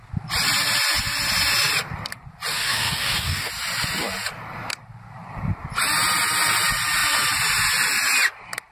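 Cordless drill driving a screw into a wooden block through a long homemade screwdriver bit. It runs in about four separate bursts of one to three seconds, the motor whine rising in pitch as each one starts.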